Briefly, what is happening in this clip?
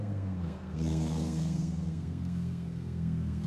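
Motorcycle engine revving.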